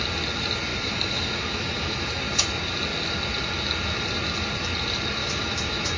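Steady low hum and hiss of background noise, with one faint sharp click about two and a half seconds in and a few fainter ticks near the end.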